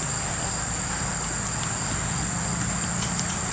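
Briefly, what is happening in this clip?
A steady, high-pitched chorus of insects, such as crickets, at dusk. It is held on two pitches without a break.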